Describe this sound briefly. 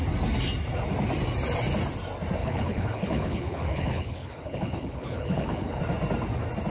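A train passing close by, with wheels clicking over the rails and some wheel squeal.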